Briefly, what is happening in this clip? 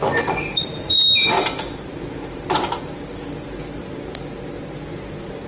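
Steel crucible tongs and the muffle furnace's metal door clinking and clanking as the door is opened.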